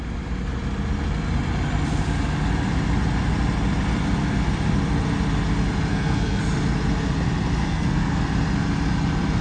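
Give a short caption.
Reversing alarm on a heavy earthmoving machine beeping at an even rate over its diesel engine running.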